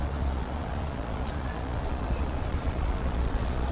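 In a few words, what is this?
city ambience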